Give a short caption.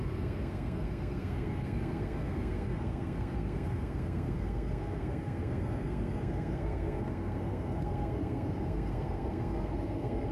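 Steady jet airliner cabin noise at cruise altitude: the low, even rumble of the turbofan engines and the air rushing past the fuselage, heard from a seat inside the cabin.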